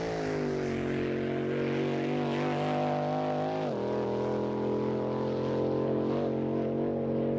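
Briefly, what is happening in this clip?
Drag boat racing engines at full throttle during high-speed passes. The pitch drops as one boat runs off into the distance, and another boat sweeps past.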